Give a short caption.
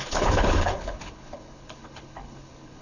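Racing pigeons cooing.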